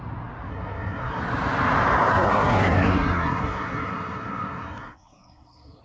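A car passing by, its road noise swelling to its loudest about two and a half seconds in and then fading before it cuts off suddenly.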